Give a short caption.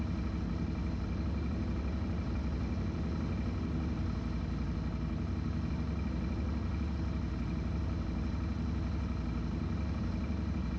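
ATV engine idling steadily close to the microphone, an even low hum with no revs.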